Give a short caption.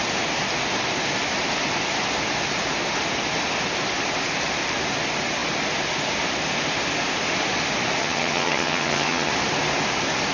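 Heavy tropical rain pouring down onto corrugated roofs: a dense, steady rushing hiss.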